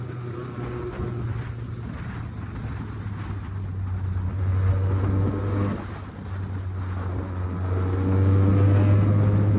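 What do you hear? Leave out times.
QJ Motor SRK 400 parallel-twin motorcycle's exhaust while riding.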